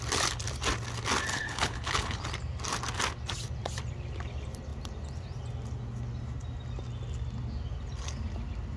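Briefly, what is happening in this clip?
Thin plastic bag crinkling and rustling in short bursts as it is opened and a clump of dahlia tubers is pulled out.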